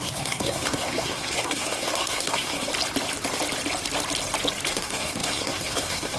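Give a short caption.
Steady trickling and splashing of water from a garden pond pump's outflow, with faint low croaks of common frogs in the pool beneath it.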